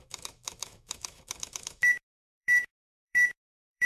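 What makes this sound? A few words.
typing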